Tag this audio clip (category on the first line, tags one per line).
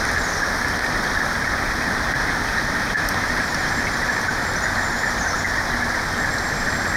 Soundscapes > Nature
modified-soundscape
sound-installation
soundscape
data-to-sound
field-recording
natural-soundscape
raspberry-pi
nature
Dendrophone
artistic-intervention
weather-data
alice-holt-forest